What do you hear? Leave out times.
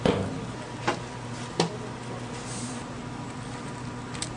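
Cooking utensils and dishes clattering at a street-food stall.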